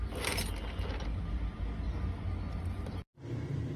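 Steady low hum of bench equipment, with a short scraping rustle about half a second in. The sound cuts out abruptly a little after three seconds and returns as a slightly different steady hum.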